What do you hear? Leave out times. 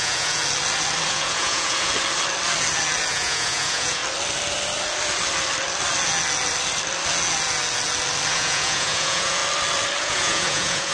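Angle grinder grinding down a weld on steel flat bar, running continuously, its high whine wavering up and down in pitch as the disc works the metal.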